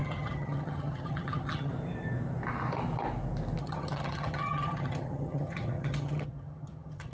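Light clicks and knocks of plastic kitchenware being handled: a plastic funnel and measuring jug moved and set down on a plastic basin. A steady low hum runs underneath and stops about six and a half seconds in.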